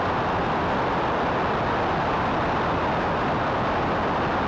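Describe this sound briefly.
Steady rush of airflow mixed with the engine and propeller drone of a Cessna 172 in flight, heard through a GoPro mounted on the wing, unchanging throughout.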